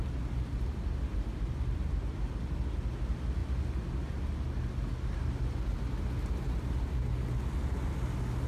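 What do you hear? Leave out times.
Steady low drone of a river cruise boat's engine under way, with the hiss of water rushing along the hull.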